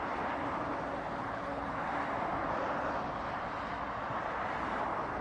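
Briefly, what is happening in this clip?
Steady motorway traffic noise: tyres and engines of lorries and cars passing, swelling and easing as vehicles go by.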